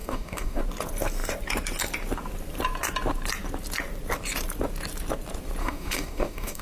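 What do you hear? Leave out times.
Close-miked biting and chewing of cooked abalone meat: a dense run of wet mouth clicks and crunchy bites picked up by a lapel microphone at the eater's collar.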